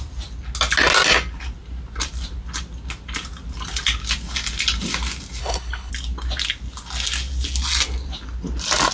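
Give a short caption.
Close-up eating sounds of a man chewing a meal of kimchi stew with ramen noodles, and rice wrapped in roasted seaweed: irregular crunching and chewing clicks.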